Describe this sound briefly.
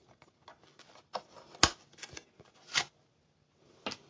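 A small cardboard blind box being opened by hand: a few sharp clicks and taps of the card box and its flaps.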